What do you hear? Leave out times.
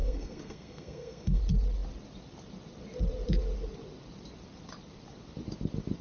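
European robin pecking at a filled coconut-shell feeder: dull knocks of the beak, single and in pairs.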